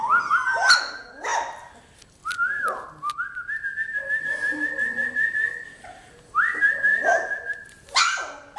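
Young Belgian Malinois puppies whining in high, thin, drawn-out tones, several held for a second or two with a slight waver, mixed with short yips and barks.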